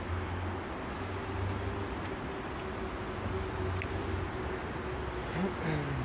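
Steady urban road-traffic noise with a constant low hum. A short high chirp comes about four seconds in, and a tone falls in pitch near the end, as from a passing vehicle.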